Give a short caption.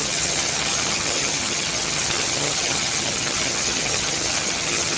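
Waterfall cascading over rocks: a steady rush of falling water.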